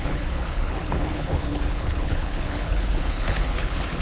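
Steady low background rumble with hiss, with a few faint clicks near the end.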